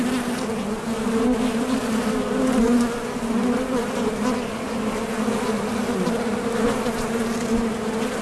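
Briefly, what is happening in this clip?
Honey bees buzzing at the hive entrance as foragers take off and land.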